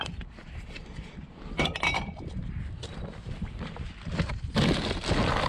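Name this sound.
glass bottles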